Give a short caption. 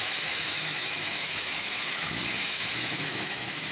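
Handheld angle grinder starting up and running with a ball-shaped carving cutter on an extension shaft, a steady high whine as the cutter carves into wood.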